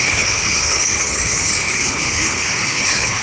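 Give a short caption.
1/10-scale electric RC touring cars driving laps on a track: a high motor whine that rises and falls in pitch.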